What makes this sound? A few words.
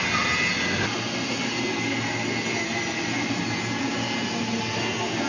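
workshop machinery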